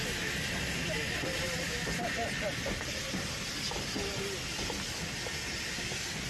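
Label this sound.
steam train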